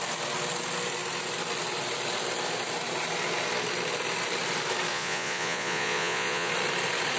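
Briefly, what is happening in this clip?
Homemade cord-making machine running steadily: a motor under a sewing-machine table drives a belt, pulleys and a shaft that spins the cord spindle, giving a continuous mechanical whirr and rattle.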